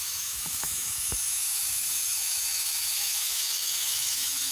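N-gauge KATO KiHa 82 model train running on its track: a faint steady hiss with a low hum that grows slightly louder after about two seconds, and a small click about a second in.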